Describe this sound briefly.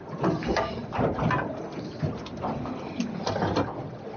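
Wet slapping, knocking and rustling of a hooked eel thrashing in the boat as it is handled and untangled from the fishing line, in irregular bursts.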